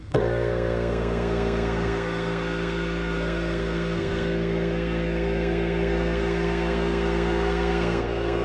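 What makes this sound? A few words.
air compressor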